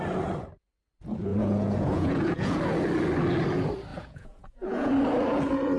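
Bear roaring: one roar stops about half a second in, then after a brief gap of dead silence come two more long roars, the second starting about four and a half seconds in.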